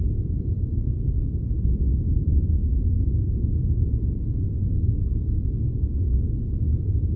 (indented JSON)
{
  "title": "Morasko Nature Reserver, path - jet",
  "date": "2015-02-13 13:54:00",
  "description": "roar of a military jet plane spreading over the forest.",
  "latitude": "52.48",
  "longitude": "16.90",
  "altitude": "133",
  "timezone": "Europe/Warsaw"
}